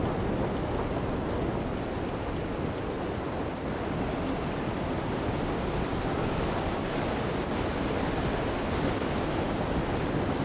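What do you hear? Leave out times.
Steady storm ambience: an even, unbroken rush of rain and wind.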